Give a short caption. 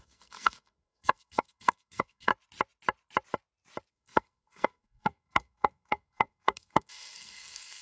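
A hand-forged kitchen knife chopping garlic on a wooden cutting board.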